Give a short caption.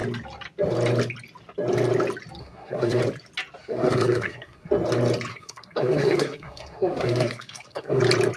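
Electrolux LAC12 top-loading washing machine agitating a full load in water, with a wide agitation stroke.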